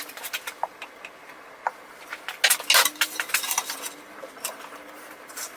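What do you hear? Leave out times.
Plywood panels and strips being handled and laid on a metal table saw top, with irregular sharp knocks and clatters of wood on wood and metal; later, bricks being set down on the boards with hard knocks.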